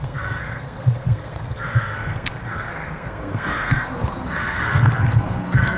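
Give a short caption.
Birds calling: a run of short repeated calls, often in pairs.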